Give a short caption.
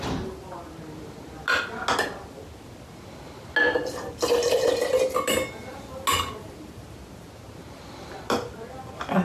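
A metal measuring cup and spoon clinking against a glass jar and a glass pitcher as fruit is spooned into the drink.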